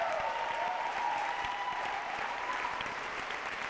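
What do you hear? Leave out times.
Audience applauding and cheering.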